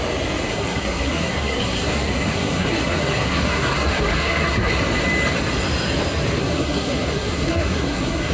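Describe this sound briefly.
Electric multiple-unit train running along the platform, its low rumble growing louder.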